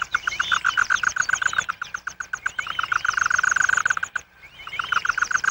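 Snowy owl chicks calling at the nest: a fast rattling run of pulses with higher chirping notes over it, breaking off for a moment about four seconds in, then starting again.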